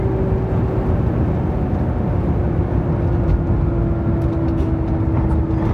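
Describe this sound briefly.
Semi-truck engine and road noise heard from inside the cab at highway speed: a steady low drone, with faint tones that slowly fall in pitch.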